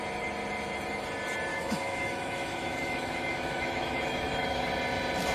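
Steady electric hum of a baling machine's hydraulic power unit running, a constant drone made of several steady tones.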